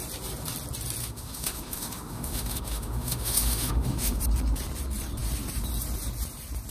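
Plastic needles of artificial Christmas tree branches rustling and scraping as hands bend and spread them out, in irregular scratchy bursts over a low rumble.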